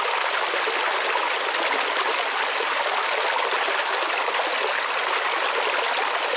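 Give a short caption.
Small woodland stream trickling and splashing over rocks in a little cascade: a steady, unbroken rush of water.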